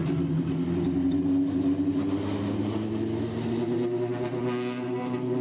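Single-seater racing car's engine running at low, fairly steady revs as the car pulls away slowly down the pit lane, its pitch dipping a little then rising a little.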